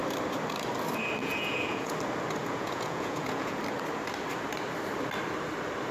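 Scissors snipping through thin cardboard: a string of faint, irregular clicks over a steady background hiss.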